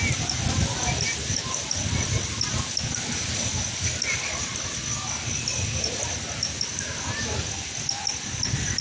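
Insects chirping in a steady, even rhythm of short high chirps, about three a second, over a low, uneven rumble.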